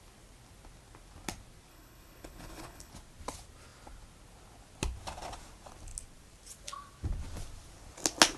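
Scissors cutting into a taped cardboard box: scattered snips, clicks and crinkling of packaging, getting louder and more frequent in the last couple of seconds.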